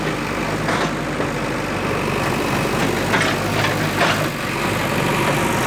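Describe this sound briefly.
JCB backhoe loader's diesel engine running steadily under work.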